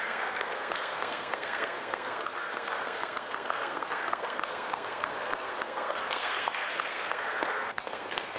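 A small group of people clapping steadily, with a brief dip in the clapping about eight seconds in.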